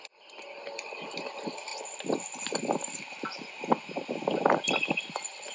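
Water dripping and splattering in quick, irregular drops from a leaking Febco 765 backflow preventer (pressure vacuum breaker). The owner puts the leak down to a failed internal rubber O-ring or washer-style seal.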